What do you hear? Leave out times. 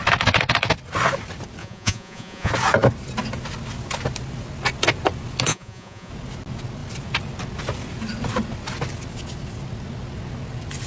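Wire whisk clinking and scraping against a glass bowl while mixing batter, with irregular knocks and clatter as bowls and utensils are handled and set down.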